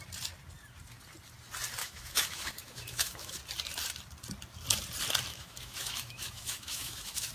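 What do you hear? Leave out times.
Dry, dead vine stems and leaves rustling and crackling irregularly as small puppies scramble and play through them.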